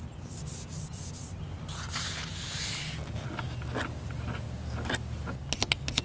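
Hand sanding of an old varnished wooden boat transom with folded 320-grit wet-and-dry paper held in the fingers: rasping strokes with gaps between them, then a quick run of sharp ticks near the end.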